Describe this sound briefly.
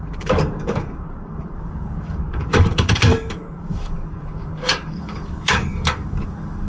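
Metal clinks and knocks of an aluminium stovetop moka pot being handled and set down on the grate of a two-burner portable butane gas stove.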